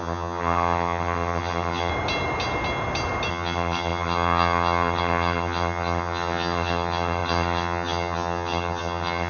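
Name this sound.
crossing bell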